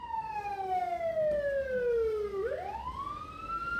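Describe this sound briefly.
Fire-service vehicle's siren sounding a slow wail: each cycle climbs quickly to a high pitch.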